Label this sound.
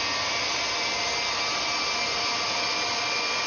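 mixer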